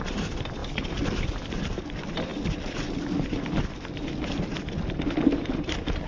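B'Twin 520 mountain bike ridden along a bumpy dirt singletrack: steady rumble of tyres and wind on the microphone, with frequent rattling clicks and knocks from the bike over the rough ground. A short pitched squeal comes near the end.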